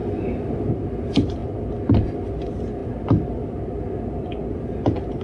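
Heels of strappy high-heeled sandals tapping on the floor as the wearer shifts her feet: about five sharp taps at irregular intervals, over a steady low hum.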